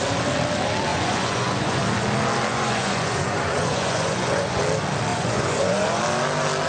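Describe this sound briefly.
Several demolition-derby pickup trucks' engines revving up and falling back over and over as the trucks push against one another, over a constant din.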